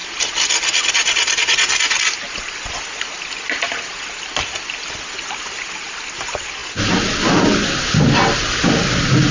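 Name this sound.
wood scraping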